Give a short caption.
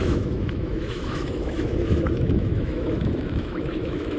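Wind buffeting the microphone and water washing around a moving pedal kayak.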